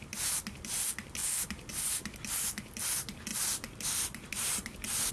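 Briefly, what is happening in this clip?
Hand-held trigger spray bottle squeezed over and over, each squeeze a short hiss of water mist onto potting soil in a seed tray.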